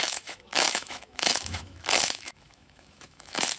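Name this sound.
slime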